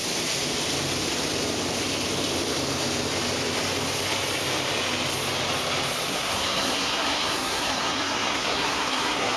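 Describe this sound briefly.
Freight train passing at close range.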